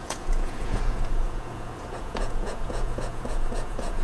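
Hands handling brush markers at a desk: a sharp click shortly after the start, then a soft thump and light rustling and tapping as the next marker is taken up and uncapped.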